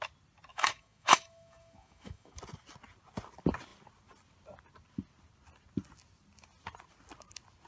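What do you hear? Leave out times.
Handling noise of a person getting down prone on a shooting mat with a rifle: scattered clicks, knocks and rustles.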